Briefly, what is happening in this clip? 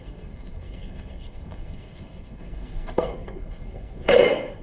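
Four short, sharp knocks of kitchen handling on a counter and wooden cutting board.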